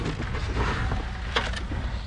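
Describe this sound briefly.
A vehicle running, with rattling and knocking as things shift against metal.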